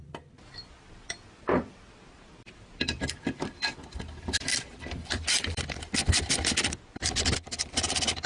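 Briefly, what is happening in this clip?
Socket wrench working the rusted nuts of a cast-iron Peugeot A1 hand coffee grinder (c. 1900).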